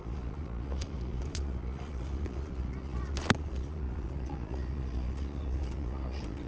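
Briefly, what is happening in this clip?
Outdoor city ambience: a steady low hum of distant traffic with faint voices of people around. A few sharp clicks stand out.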